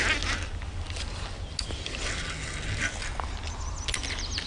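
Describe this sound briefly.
Outdoor ambience: a steady low wind rumble.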